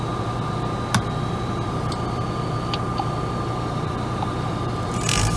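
Light clicks and ticks from fingers tapping a dashboard-mounted touchscreen, one sharper click about half a second in, over a faint steady hum. Near the end comes a brief rustle as the hand takes hold of the corded push-to-talk speaker-microphone.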